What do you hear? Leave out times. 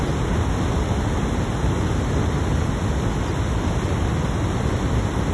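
Loud, steady hiss of static that never changes. It is a recording fault that buries the talking.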